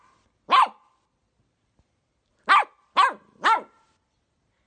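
Miniature dachshund puppy barking: five short, high-pitched barks, two near the start and three more in quick succession about halfway through.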